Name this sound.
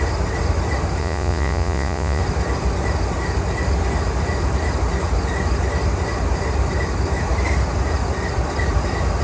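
diesel locomotive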